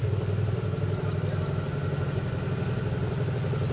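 A motorcycle engine idling steadily close by, with a fast, even pulse.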